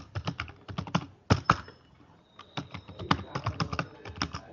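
Computer keyboard keys clicking as commands are typed, in quick runs of keystrokes with a pause of about a second in the middle and a couple of louder strokes about one and a half seconds in.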